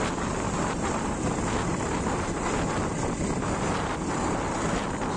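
Motorcycle riding at highway speed: steady wind rush on the microphone mixed with engine and road noise. It drops out abruptly near the end.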